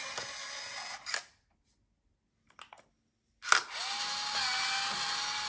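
Nuki 3.0 Pro smart lock motor turning the key in the door cylinder for about two seconds, ending in a click. After a short silence a Nuki 2.0 smart lock does the same, louder, with a motor whine that glides up and then holds, ending in a sharp click.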